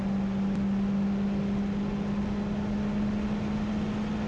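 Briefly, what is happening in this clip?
Renault Twingo RS 204's swapped 2.0-litre F4R four-cylinder with a decat exhaust, heard from inside the cabin, running flat out in sixth gear at a steady high pitch under the wind and tyre noise.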